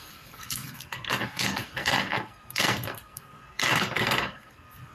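A sheet of lined paper being handled and slid across a desk: a series of short papery rustles, about half a dozen, from about one to four and a half seconds in.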